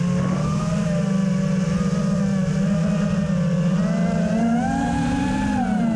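FPV quadcopter's motors whining steadily, the pitch climbing a little about four and a half seconds in and then settling back.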